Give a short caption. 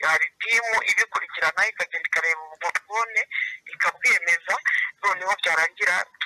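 Speech over a telephone line: a voice talking steadily, sounding thin and narrow.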